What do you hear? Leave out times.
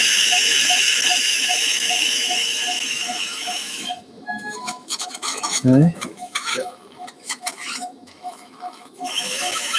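Powered surgical pin driver driving a pin into the femur's lateral condyle.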